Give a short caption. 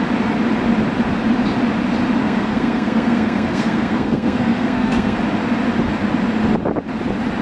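JR Kyushu 883 series electric train standing at the platform, its onboard equipment running with a steady hum.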